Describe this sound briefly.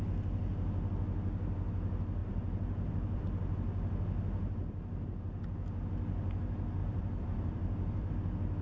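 Steady low drone of a container ship's engines and machinery, with a fast, even throb underneath.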